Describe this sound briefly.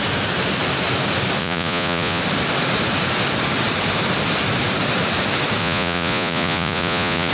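Steady rushing hiss of outdoor background noise.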